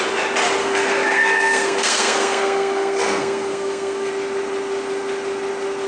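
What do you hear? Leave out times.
Canon inkjet printers running: a steady motor hum.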